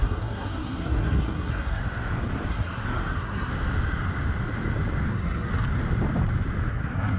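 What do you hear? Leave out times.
Dualtron electric scooter pulling away and riding at speed.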